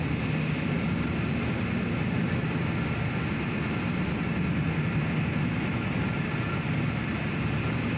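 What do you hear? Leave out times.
Continuous loud drone of air compressors and their electric motors running in a compressor house, a steady low hum under a wide even roar that holds without a break.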